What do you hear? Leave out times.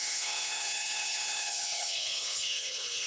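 Homemade brushless CNC spindle, a Turnigy P2627L 4200kv outrunner motor driving a Foredom H43T handpiece, spinning up with a high whine full of overtones.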